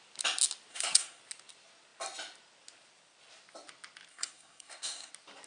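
Small metal parts clicking and scraping as a rod end cap, screw and nut are fitted by hand on the end of a smooth steel Y rod of a 3D printer frame. A cluster of sharper clicks comes about half a second in, then lighter ticks later.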